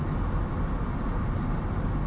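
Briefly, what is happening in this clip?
Car interior road and engine noise while driving: a steady low rumble.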